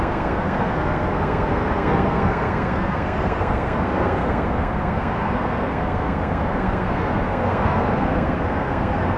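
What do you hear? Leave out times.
Jetfoil (high-speed jet boat) cruising slowly hull-borne with its foils extended, giving a steady rushing noise from its gas turbines and water jets.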